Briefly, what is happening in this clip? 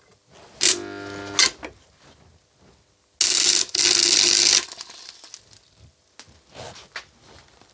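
Stick-welding arc from an ESAB Bantam TBH 140 transformer welder on black steel pipe, crackling with a buzzing hum. It comes in four bursts.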